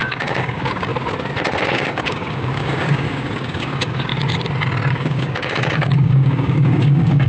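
Metal hand tools handled on a concrete ledge: two quick rattling runs of clicks, about a second in and again about five seconds in, over a steady low hum.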